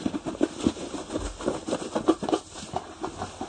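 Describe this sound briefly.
Shoe polishing: quick rubbing strokes over leather in long runs.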